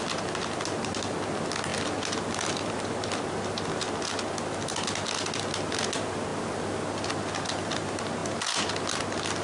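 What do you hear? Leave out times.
Plastic 5x5x5 V-Cube puzzle being turned by hand.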